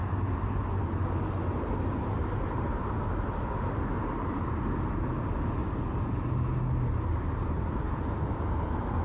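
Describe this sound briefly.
Steady low outdoor rumble with no distinct events, with a faint steady hum running through it.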